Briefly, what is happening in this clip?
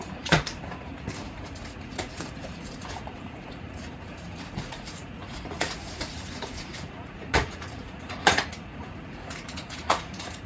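A cardboard box of Panini Absolute football cards being opened by hand and its pack and cards handled on a table: scattered taps, clicks and rustles of cardboard and foil.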